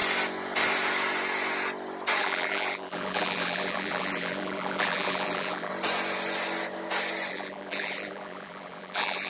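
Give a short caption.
A sandblaster with a vacuum-shrouded nozzle fires short hissing blasts at a painted pine door panel, about a dozen on-off bursts over a steady machine hum.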